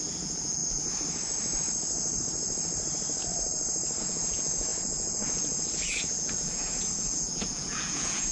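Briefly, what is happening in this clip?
Steady chorus of insects in the surrounding vegetation: a continuous high, unbroken buzz that holds at the same pitch throughout, faint under a low background hush.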